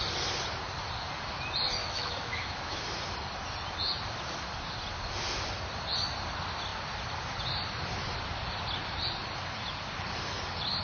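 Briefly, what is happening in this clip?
Steady wind on the microphone outdoors.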